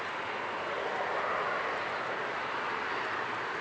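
Boeing 737-400's CFM56 turbofan engines running as the airliner rolls slowly along the runway: a steady rushing noise that swells a little in the middle.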